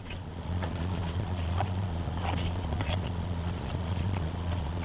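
Air conditioner running with a steady low hum. Over it come scattered light clicks and taps of chipboard pieces and drafting tools being handled on a cutting mat.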